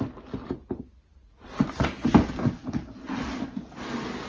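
Cardboard shoebox and lid being handled: scattered knocks and rustles, with a brief near-silent gap about half a second in.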